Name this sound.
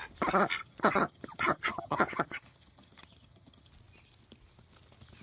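duck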